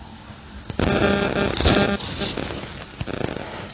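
Handling noise: rustling and scraping for about a second and a half starting a second in, then a few light clicks.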